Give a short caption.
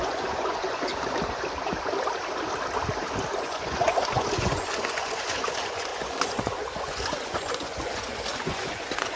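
Shallow creek flowing over rounded rocks, a steady rush and babble of water.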